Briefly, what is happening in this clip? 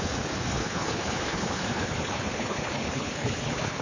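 Water rushing over rocks in a waterfall cascade and rocky stream: a steady, loud, even rush of water, changing slightly in tone a few times.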